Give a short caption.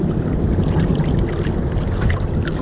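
Small boat under way on choppy sea: a steady low rumble with water slapping and splashing against the hull in many short strikes, and wind on the microphone.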